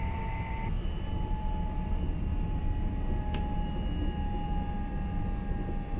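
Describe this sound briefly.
Electric multiple unit heard from inside the carriage: a steady rumble of running on the rails with a high traction-motor whine.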